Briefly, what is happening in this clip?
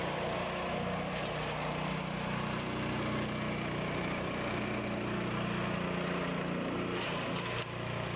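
Small petrol engine running steadily, driving a belt-driven leaf and twig shredder, with the hiss and rattle of green plant material being chopped in the cutting drum.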